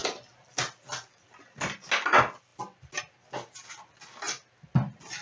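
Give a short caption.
A box of hockey trading cards and its packs being opened and handled by hand: irregular crinkles, rustles and taps of cardboard and wrapper.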